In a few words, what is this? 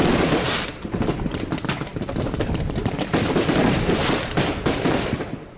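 fireworks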